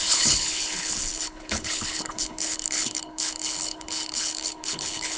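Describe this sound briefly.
Spinning reel's drag buzzing as a hard-pulling hooked fish takes line during the fight, in stretches broken by short pauses, over a steady hum.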